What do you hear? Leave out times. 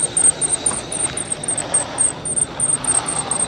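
HO-scale model train running along the track, a steady rolling rumble with faint rail clicks.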